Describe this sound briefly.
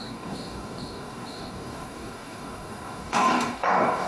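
A metal frying pan set down on a glass cooktop.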